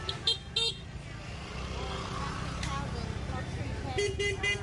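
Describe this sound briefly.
Vehicle horn tooting.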